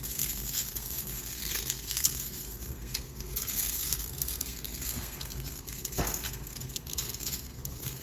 Sound effects > Natural elements and explosions
Tree branches break.